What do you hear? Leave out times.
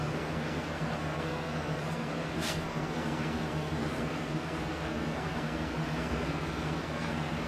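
Electric fan running steadily with a low hum.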